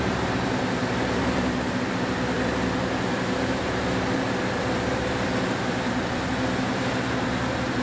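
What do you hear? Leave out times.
Track-tamping machine running as it rolls slowly along the rails, a steady machine hum throughout.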